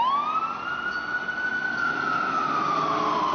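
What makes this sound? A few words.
siren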